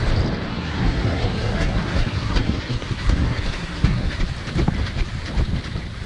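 Heavy wind buffeting the microphone: a loud, dense, fluttering rumble, with the wash of surf on the beach beneath it.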